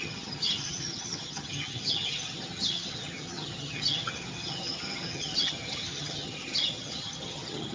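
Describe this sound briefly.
Small birds chirping outdoors.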